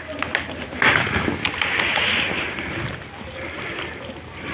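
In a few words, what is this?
kittens lapping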